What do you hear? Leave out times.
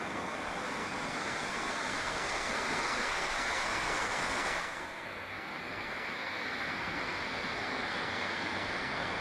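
Steady hiss of rain falling, with no distinct drops or rhythm.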